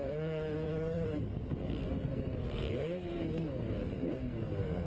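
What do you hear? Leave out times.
Motocross dirt bike engine heard from the rider's helmet, revving up and dropping back over and over as the throttle is opened and closed through gears, corners and jumps, with wind rumble on the microphone.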